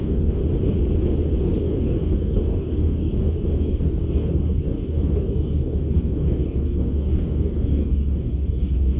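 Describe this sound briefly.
Steady wind buffeting on a bonnet-mounted camera's microphone over a low rumble from the LS1-swapped Mazda RX-7 FD cruising at an even pace, with no revving.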